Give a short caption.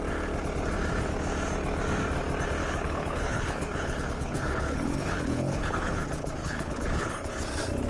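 Beta 300 RR two-stroke dirt bike engine running at low revs, the throttle opening and closing unevenly as the bike crawls over rocks, with occasional knocks from the bike.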